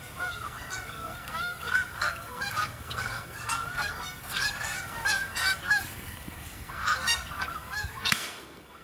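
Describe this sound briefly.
A flock of Canada geese honking, many short calls overlapping one another without a break, over a steady low rumble.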